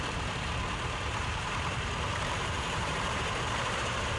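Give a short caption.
Small vintage tractor engine running steadily at constant revs while plowing.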